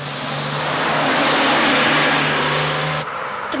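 A bus driving along a road: its engine runs with a steady low hum under heavy road noise. The sound cuts off abruptly a little after three seconds.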